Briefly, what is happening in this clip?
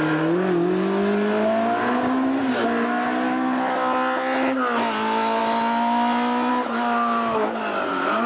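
Small racing car engines revving hard and falling back again and again as the cars are driven flat out through a cone slalom.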